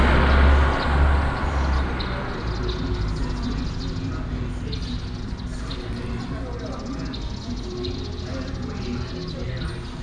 Village street corner, traffic sound, Karaoke, Bird cry, Bread vendor